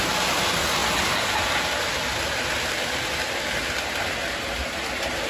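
Electric model train running on its track close by: a steady rolling noise of wheels on rails and the motor.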